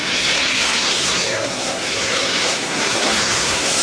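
Steady wind hiss on an outdoor microphone, with faint talk partway through.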